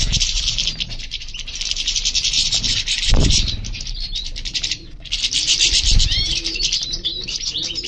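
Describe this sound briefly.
A flock of European goldfinches twittering and chirping continuously.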